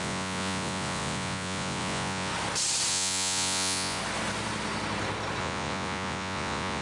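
Automatic truck wash spray arch running: water hissing from its rows of nozzles over the steady hum of the wash pump. About two and a half seconds in, a sudden sharp hiss lasts a little over a second.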